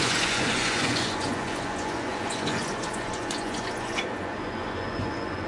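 Water poured in a stream into a hot frying pan, splashing and hissing as it hits. It is loudest for about the first second, then thinner with a scatter of crackles until about four seconds in.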